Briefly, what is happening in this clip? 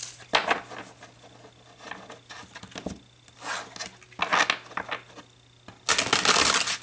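A tarot deck being shuffled by hand.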